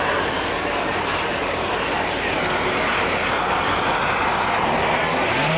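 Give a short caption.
Handheld gas torch burning with a steady hissing roar as its flame scorches the surface of a carved wood sculpture for finishing.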